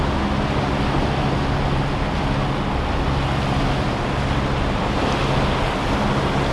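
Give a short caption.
A sailboat's engine running steadily under power, a constant low hum, with wind and choppy river water rushing past.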